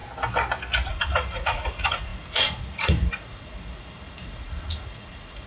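A run of small, light plastic clicks and taps, with the sharpest click about two seconds in and another just after. They thin out to a few faint ticks in the second half.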